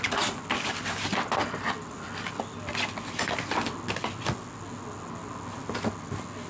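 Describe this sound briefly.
Handling noise from a plastic DVD case and its paper inserts: irregular rustling of leaflets and small clicks and knocks as the case and papers are moved.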